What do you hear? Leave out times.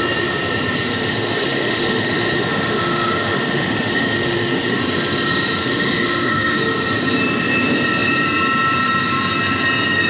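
Double-stack intermodal freight cars rolling past, their wheel flanges squealing against the rail on a tight curve over a steady rumble of wheels.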